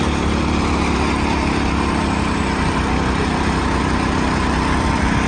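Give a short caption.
Small engines of railway motor trolleys running steadily on the rails.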